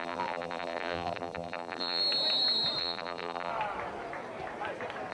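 Football-ground ambience: scattered voices of players and spectators calling out across the pitch, with one whistle blast of about a second near the middle.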